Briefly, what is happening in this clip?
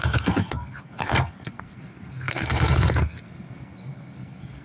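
Irregular clicks and taps from a phone being handled and set into a dashboard mount.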